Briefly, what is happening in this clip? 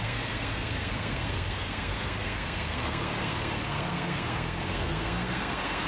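A single-deck bus drives past close by with its engine running.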